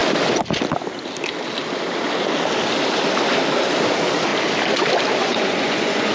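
River water running steadily, with two sharp knocks about half a second in and a few fainter clicks around four and a half seconds in.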